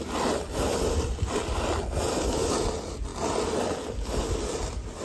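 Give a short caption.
A metal cooking pot scraping and grinding against crusty snow as it is set down and shifted, a run of crunching scrapes.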